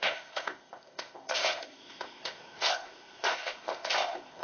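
A series of sharp, irregularly spaced clacks and knocks, about seven in under five seconds, from Nerf Vortex disc blasters being handled, primed and fired.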